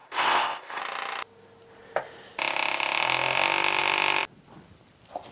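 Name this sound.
drill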